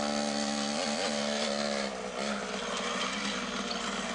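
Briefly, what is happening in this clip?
Beta 50cc two-stroke minitrial motorcycle engine, revved up and down over and over as it is ridden.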